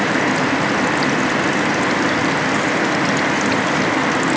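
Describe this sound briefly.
Steady rushing and trickling of liquid in a car-body dip tank as a body shell is dipped through the bath, with a steady low hum of the plant underneath.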